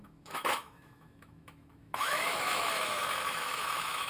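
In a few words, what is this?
circular saw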